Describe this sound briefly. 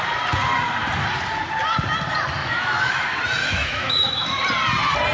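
Volleyball play in a gymnasium: players and spectators calling and shouting, with sharp thuds of the ball being served and passed several times.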